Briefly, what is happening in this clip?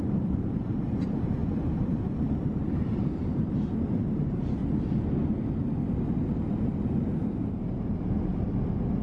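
Steady in-flight cabin noise of an Airbus A380: an even rumble of engine and airflow noise.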